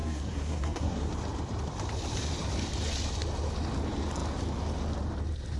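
Sportfishing boat's engine running with a steady low drone, under a wash of water and wind buffeting the microphone.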